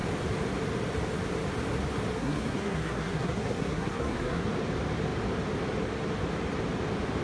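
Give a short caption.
Car wash tunnel equipment running: water spray and dryer blowers make a loud, steady rushing noise with a low hum underneath.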